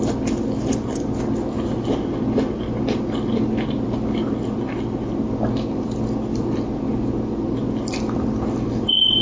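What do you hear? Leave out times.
Fingers picking apart a cooked fish: faint, soft, wet clicks and small squishes over a steady low hum.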